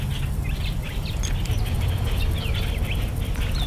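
Small birds chirping and calling in quick, short notes, over a steady low rumble.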